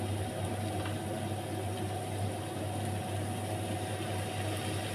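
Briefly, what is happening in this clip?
Carrot and red bell pepper strips sizzling in a frying pan over a steady low hum.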